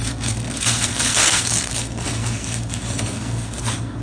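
Plastic and paper wrapping crinkling in irregular bursts as a wrapped package is handled and lifted out of a cardboard box, dying down near the end.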